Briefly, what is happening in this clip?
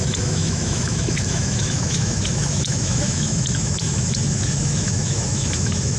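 Scattered small clicks and crunches of a baby macaque gnawing a corn cob, over a steady low rumble and a steady high hiss.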